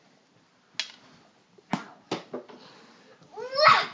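Plastic toy hockey sticks clacking against a plastic ball: three sharp clacks in the first half, two of them close together. Near the end a young child lets out a loud, high squeal.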